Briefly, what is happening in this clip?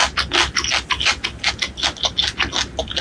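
Close-miked chewing of crispy fried topping with rice and curry: a steady run of quick crunches and mouth clicks.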